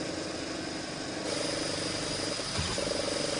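Braille embossing printer running: a steady mechanical noise with several held tones, getting a little louder about a second in.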